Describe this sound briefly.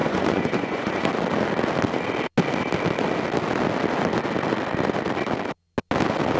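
Cockpit noise of a Thorp T-18 in flight: engine, propeller and rushing air, picked up by an on-board camera microphone as a loud, crackly, even roar.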